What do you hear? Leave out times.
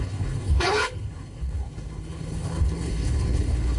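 A bus engine running, heard from inside the driver's cabin, with a faint whine that rises as the bus picks up speed.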